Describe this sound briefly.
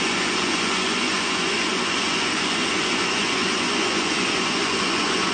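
Large band sawmill running steadily, its blade cutting through a log as it is pushed along the carriage.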